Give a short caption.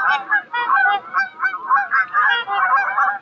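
A flock of Canada geese honking as it takes off and flies away.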